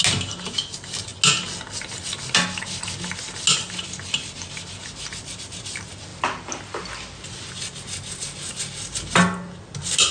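A brush scrubbing a live blue crab in a stainless steel bowl of water, with scattered sharp clinks and knocks of shell and brush against the metal bowl, several in quick succession near the end.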